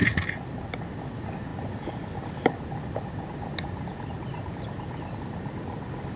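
A few small clicks and taps from handling a Nikon D3100 DSLR while it is set up for macro shots: a quick cluster about half a second in, then single clicks now and then, over a faint steady hiss.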